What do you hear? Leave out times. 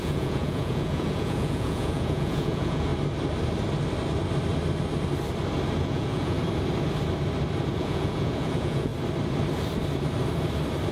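Steady machine drone and hiss from industrial steam-ironing equipment: a hose-fed steam iron being worked over a T-shirt on a padded ironing table.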